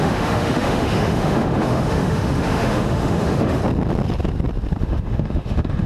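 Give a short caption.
Loud, steady rush of freefall wind buffeting a helmet camera's microphone.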